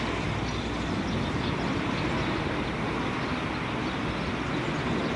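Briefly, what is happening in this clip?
Steady city road traffic noise, swelling a little now and then as vehicles pass.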